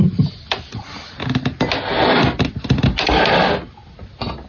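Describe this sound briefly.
Close handling noise.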